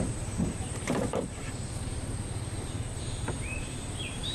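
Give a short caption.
Outdoor ambience: a steady high-pitched insect drone over a low continuous hum.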